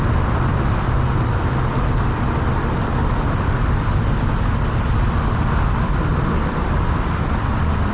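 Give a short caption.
Car engine idling with a steady low rumble while the car stands still.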